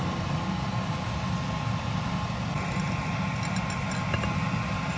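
Steady low mechanical hum, with a few faint ticks about three and a half seconds in.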